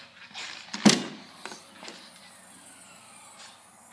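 The SUV's rear liftgate latch releasing with a single sharp thump about a second in, followed by a faint high hiss as the hatch lifts.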